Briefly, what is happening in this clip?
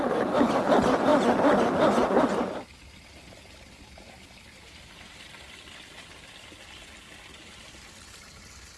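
Hand-operated kitchen food chopper whirring and rattling as its blades spin through vegetables.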